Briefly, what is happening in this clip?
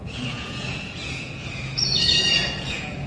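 Hornbill calling: a few short, harsh, high-pitched calls.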